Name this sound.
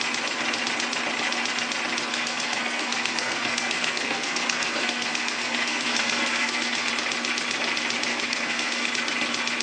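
metal lathe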